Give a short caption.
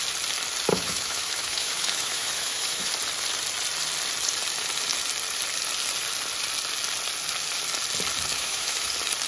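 Onions, tomatoes and grated carrots frying in olive oil in a pan: a steady crackling sizzle.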